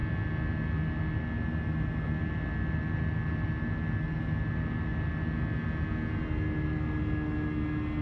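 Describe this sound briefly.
Airbus A320's IAE V2500 turbofan engine heard from the cabin over the wing while climbing after takeoff: a steady, loud drone with a whining tone.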